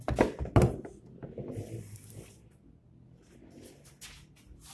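Two loud knocks within the first second as a plastic squeeze bottle of white wood glue is handled against an MDF cabinet. Short hissing, spluttering squirts follow as glue is squeezed from the bottle's nozzle.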